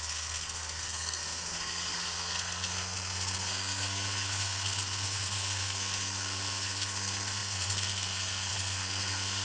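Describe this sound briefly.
Motorcycle engine heard from an onboard camera with heavy wind rush over the microphone.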